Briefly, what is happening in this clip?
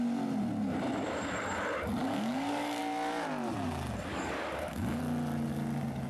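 Small open racing fire truck's engine revving up and down.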